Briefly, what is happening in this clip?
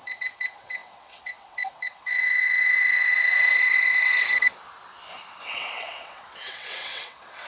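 Metal-detecting pinpointer sounding on a target in a soil plug: a string of short beeps that come closer together.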